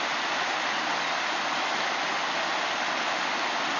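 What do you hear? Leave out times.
Shallow river rapids rushing over rocks and gravel: a steady, even rush of water.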